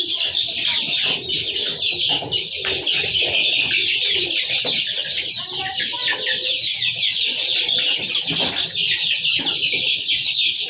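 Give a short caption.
A flock of two-month-old desi chicks cheeping constantly in a high pitch, many voices overlapping, with some clucking.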